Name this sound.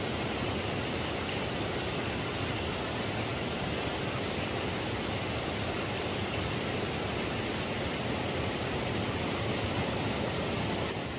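waterfall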